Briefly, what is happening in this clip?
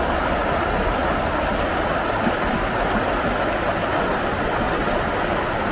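River water rushing steadily, an even continuous flow.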